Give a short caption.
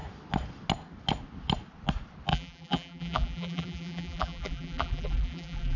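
Wood being chopped with a blade.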